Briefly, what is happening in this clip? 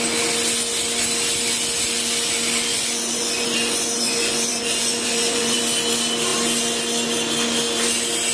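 Grinding machine running steadily, its wheel grinding metal.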